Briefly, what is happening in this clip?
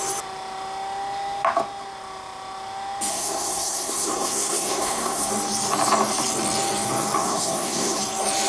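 Carbide lathe insert, held in its tool holder, being lapped on a spinning disc driven by a small geared electric motor. A steady motor whine runs under a hissing rub that comes in three spells.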